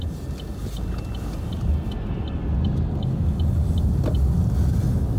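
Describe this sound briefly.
Car cabin noise while driving: a steady engine and tyre rumble heard from inside the car.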